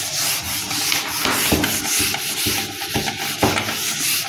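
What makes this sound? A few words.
whiteboard eraser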